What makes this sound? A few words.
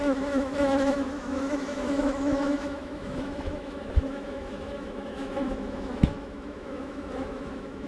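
honeybees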